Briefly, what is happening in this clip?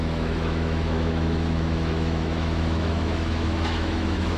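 A steady machine hum: a low drone with a hiss over it. A few faint clicks, where the ladle scrapes in the metal pot of rice.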